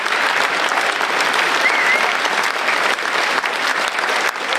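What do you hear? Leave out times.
A large audience applauding steadily for a long stretch.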